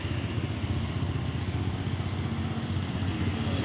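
Motorcycle engine running steadily with a rapid, even pulse.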